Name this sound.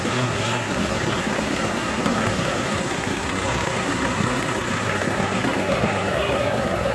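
model jet turbine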